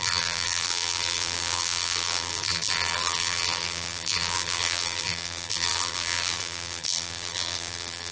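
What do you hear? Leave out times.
Metal slotted spatula stirring whisked yogurt into mutton masala in an aluminium pressure cooker, scraping against the pot, with the masala sizzling and a few sharp clinks of metal on metal. A steady low hum runs underneath.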